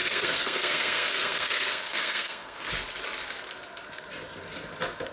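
Clear plastic wrapping crinkling as it is handled, loud for about two and a half seconds, then fading to a few light rustles and a sharp click.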